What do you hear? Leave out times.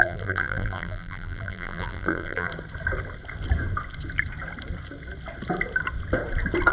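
Underwater ambience heard through a GoPro's waterproof housing: muffled rushing and gurgling water with a low rumble and frequent small clicks and crackles.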